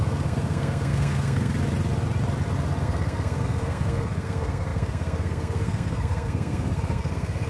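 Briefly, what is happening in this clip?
Small engine of a jeep-style guided-track ride car running steadily at low speed, heard from on board close to the engine.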